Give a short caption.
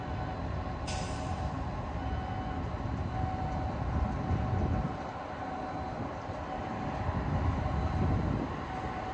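Ship-to-shore container crane running while it hoists a suspended load.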